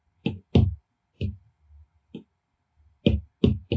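Apple Pencil tip tapping on an iPad's glass screen: about seven short, sharp taps at uneven intervals, three of them in quick succession near the end.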